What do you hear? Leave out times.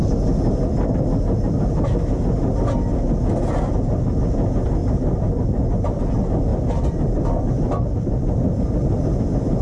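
Taff Vale Railway No.85, an 0-6-2 tank steam locomotive, running along the line, heard from a camera on the engine itself: a loud, steady rush of running noise with no clear exhaust beat.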